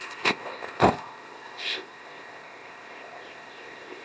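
Handheld hot air gun blowing steadily while heating the phone's glued display to soften the adhesive, with two sharp knocks about half a second and a second in.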